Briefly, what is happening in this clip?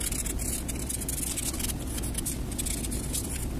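Pencil scratching and rubbing on paper in many short sketching strokes, over a steady low rumble.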